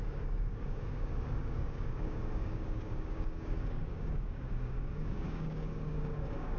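Mazda MX-5's four-cylinder engine running under load on track, heard inside the cabin with loud road and wind noise. The engine note drops around the middle and then climbs again.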